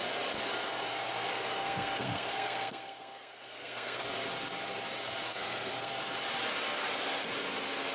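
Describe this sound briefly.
Vacuum cleaner running steadily with a steady whine, its hose and floor tool being worked over a tile floor.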